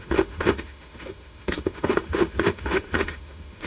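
A screwdriver working the small screws out of the front of an LED floodlight: light clicks and scrapes of metal on metal. They come in a short run in the first second, then after a brief lull carry on from a little under two seconds in until just before the end.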